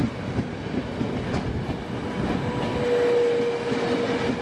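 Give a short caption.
Italian FS E.402 electric locomotive and its Intercity coaches rolling past along the platform, the wheels rumbling and clacking over the rail joints.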